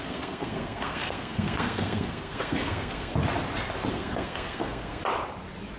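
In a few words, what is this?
applause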